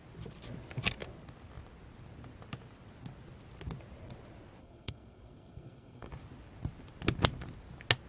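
Small plastic Transformers blind-bag figure being transformed by hand: faint, scattered clicks and snaps of its plastic parts, loudest about a second in and twice more, close together, near the end.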